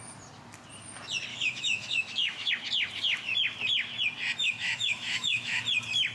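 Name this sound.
bird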